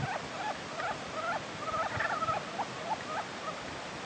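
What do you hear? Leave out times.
Breeding chorus of Ezo brown frogs (Rana pirica): several frogs giving short, low calls in quick overlapping runs throughout.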